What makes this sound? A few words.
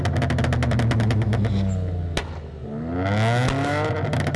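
car engine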